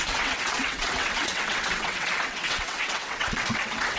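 Audience applauding, many people clapping steadily together.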